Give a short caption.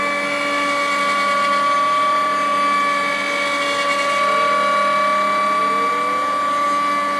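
Homemade CNC router milling a wooden board: the router spindle runs with a steady high whine. The stepper motors driving the lead screws add a lower whine that rises and falls in pitch again and again as the axes speed up and slow down.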